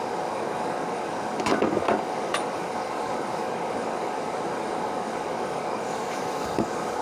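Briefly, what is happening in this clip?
A steady background hum with a handful of short, sharp clicks and knocks from handling a USB-rechargeable electric arc lighter and a candle stub while the arc is held to the wick.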